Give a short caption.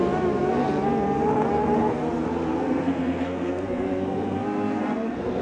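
A pack of dwarf race cars with small motorcycle engines racing at high revs. Several engine notes overlap, each rising and falling as the cars slow for the turns and accelerate out of them.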